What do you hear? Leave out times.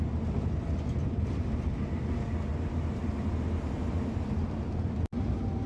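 Engine and road noise heard from inside a moving vehicle's cabin: a steady low drone with a constant engine hum.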